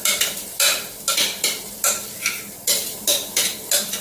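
Kitchen utensil tapping and clinking against a glass bowl of pancake batter: about a dozen sharp, irregular clicks.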